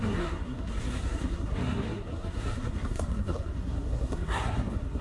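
Yamaha Ténéré 700's 689 cc parallel-twin engine running at low, fairly steady revs while the bike is ridden off-road, with a few brief surges of noise.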